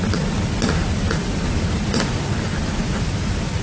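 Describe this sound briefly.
Scattered clicking at a computer, about eight short clicks at uneven intervals, over a faint steady low hum.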